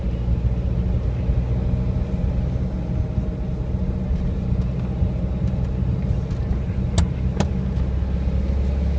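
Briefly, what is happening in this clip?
Car cabin noise while driving on a motorway: a steady low rumble of engine and road.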